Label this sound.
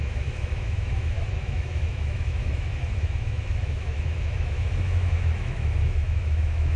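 rumble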